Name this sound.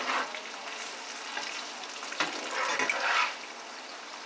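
frying pan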